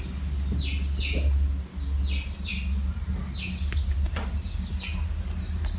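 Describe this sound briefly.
Small birds chirping over and over in short, quick chirps that drop in pitch, over a steady low hum.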